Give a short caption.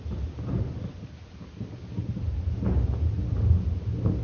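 Thunderstorm ambience: a long roll of thunder rumbling deep and uneven over a faint steady hiss of rain.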